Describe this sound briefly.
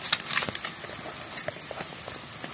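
Scattered small clicks, taps and crackles as firewood is pushed and shifted in a wood-fired clay chulha, over a cricket's steady high trill.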